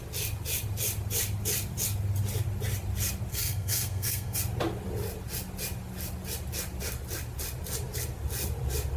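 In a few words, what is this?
safety razor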